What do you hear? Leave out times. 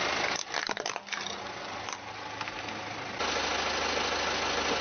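Plastic toy trucks cracking and snapping as a car tyre rolls over and crushes them, in several separate bursts of sharp cracks. Underneath runs the steady hum of the car's engine idling.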